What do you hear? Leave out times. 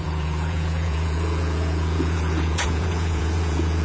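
Sumitomo hydraulic excavator's diesel engine running steadily as it digs.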